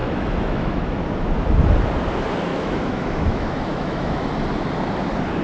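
Ocean surf washing onto a beach, a steady rushing noise, with wind buffeting the microphone in gusts about one and a half seconds in and again near the end.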